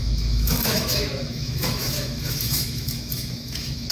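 A chef's knife slicing through fried tofu and knocking on a wooden cutting board: a few separate knocks, the loudest near the end.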